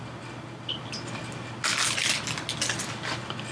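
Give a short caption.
Light clicking and tapping of computer input.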